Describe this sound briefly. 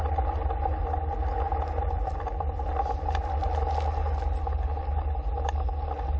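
Dog scooter rolling at speed over a snow-packed road: a steady low rumble of wheel and wind noise on the mounted camera's microphone, with a constant steady tone and frequent small rattles and clicks.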